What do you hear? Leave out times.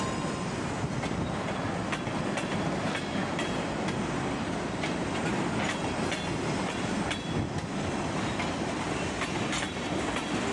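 Freight train cars (covered hoppers and tank cars) rolling past: a steady rumble of wheels on rail with many clicks over the joints.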